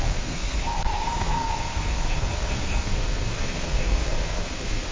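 Male tawny owl hooting: a short note, then a quavering hoot that wavers and then holds steady, about half a second in, over a steady hiss. A small bird gives a quick run of short high notes just after.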